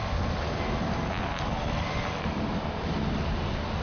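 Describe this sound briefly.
Wind buffeting the microphone in uneven gusts, over the steady wash of surf.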